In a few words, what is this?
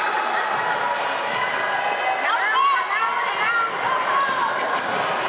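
basketball game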